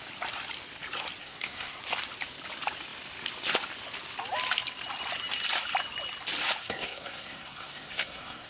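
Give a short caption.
Muddy water being bailed out of a shallow pit by hand and with a small bowl, splash after splash.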